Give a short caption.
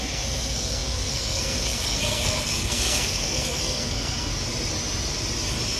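Compressed air hissing from a leak at a heavy truck's air-operated engine fan clutch, which the owner puts down to a blown gasket at a joint of the clutch.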